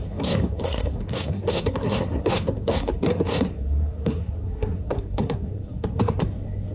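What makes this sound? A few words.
ratchet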